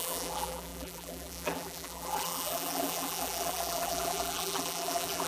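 Small electric drive motors of a student-built robot vehicle whirring as it drives across the floor, a steady whine that dips for a second or so partway through, with a single click.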